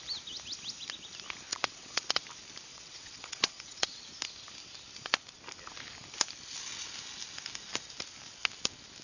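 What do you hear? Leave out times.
Wood campfire crackling and popping under a grill of spare ribs, with irregular sharp pops over a low steady hiss.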